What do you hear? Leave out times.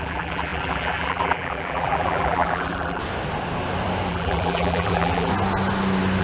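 Diesel snow removal machinery running: a loader-mounted snow blower casting snow into a dump truck, with truck engines and passing traffic, a steady rushing noise throughout.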